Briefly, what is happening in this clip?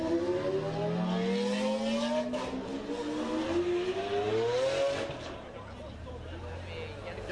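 Lamborghini Aventador V12 engines revving as supercars crawl past, the pitch jumping up and down with throttle blips.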